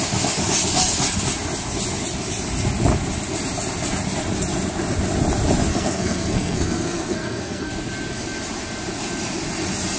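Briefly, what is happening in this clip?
Long freight train of tank cars and covered hopper cars rolling past close by: the steady rumble and rattle of steel wheels on the rails, with clicks over the rail joints. It swells and eases as the cars go by.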